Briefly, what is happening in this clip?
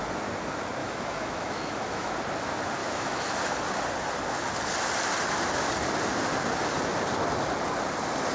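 Distant Gippsland GA8 Airvan's single piston engine and propeller at high power for takeoff, a steady rushing drone mixed with wind on the microphone.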